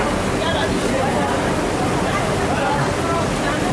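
Garment-factory floor noise: a steady loud rush with people talking in the background.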